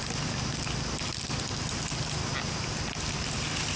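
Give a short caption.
Scattered light crackles and clicks of dry leaves and leafy stems being handled and shuffled by baby macaques, over a steady low background hum.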